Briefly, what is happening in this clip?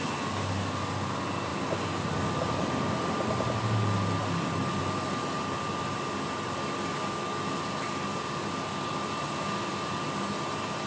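Drum coffee roaster running in its cooling stage, the cooling-tray fan drawing air through freshly roasted beans while the agitator arm stirs them: a steady rush of fan noise with a thin steady tone over it.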